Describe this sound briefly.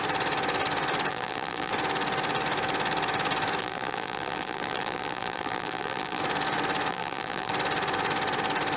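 Steady mechanical whirring hum, unchanging in level and pitch, with a constant high tone over an even hiss.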